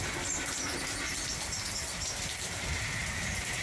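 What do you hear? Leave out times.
Steady heavy rain with gusting wind rumbling on the microphone, and scattered sharp clicks throughout.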